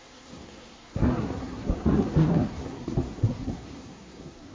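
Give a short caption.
Steady rain fading in.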